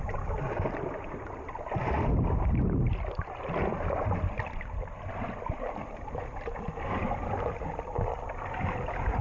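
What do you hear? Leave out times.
Sea water sloshing and gurgling around a submerged camera, muffled, with irregular low thuds from a swimmer's movements.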